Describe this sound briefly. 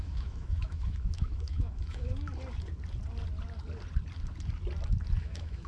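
Wind rumbling steadily on the microphone, with faint irregular ticks and clicks from a spinning reel being cranked as a lure is retrieved.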